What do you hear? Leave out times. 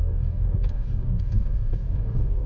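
Car driving in rain: a steady low road-and-engine rumble, with many scattered sharp taps of raindrops striking the car's body and windscreen.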